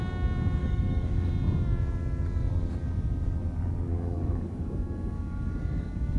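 Hobbyking Teksumo RC delta wing's electric motor and propeller whining overhead at part throttle, mostly holding one pitch with slight dips, over a low rumble.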